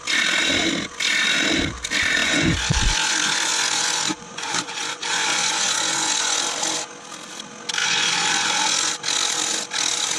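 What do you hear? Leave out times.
Turning tool cutting the inside of a spinning beech bowl on a Nova Saturn wood lathe.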